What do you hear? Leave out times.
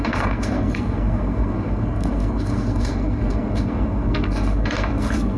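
Pages of a paper comic magazine turned by hand: soft paper rustling and crinkling.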